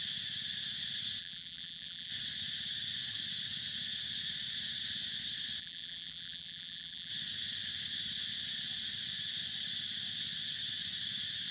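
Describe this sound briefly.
A loud, steady chorus of insects: a high buzzing drone that does not change or break.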